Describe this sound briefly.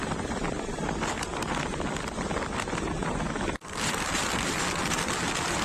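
A motor two-wheeler riding along, its steady engine drone mixed with wind buffeting the microphone.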